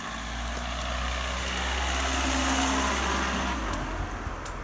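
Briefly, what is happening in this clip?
A vehicle drives past.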